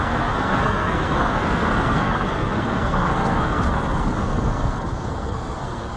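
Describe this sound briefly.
Wind rushing over a helmet-mounted camera on a moving electric bicycle, mixed with road and traffic noise.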